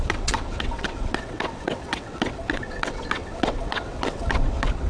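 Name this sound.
knife chopping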